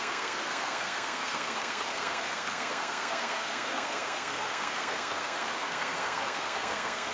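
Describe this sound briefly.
Small artificial waterfall splashing steadily down a rock wall, a constant rushing hiss.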